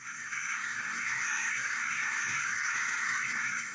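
A steady hiss of noise that swells in about half a second in, holds level, and falls away near the end.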